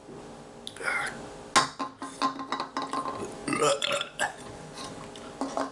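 A man belching at length, right after draining a can of hard iced tea lemonade in big gulps: one long drawn-out belch with several breaks, and a sharp click about one and a half seconds in.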